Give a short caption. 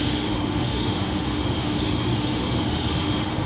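Steady background rumble and hiss with a constant low hum.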